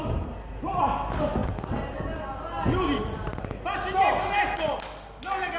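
Repeated thuds of boxing gloves landing in a close-range exchange between two boxers, with people's voices calling out over them.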